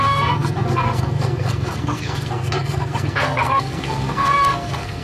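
Chickens clucking in short calls near the start and again a few seconds later, over a steady low hum.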